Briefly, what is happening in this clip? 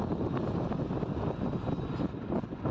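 Road noise of a moving car heard from inside: a loud, steady rumble of tyres and wind, with scattered light clicks and rattles.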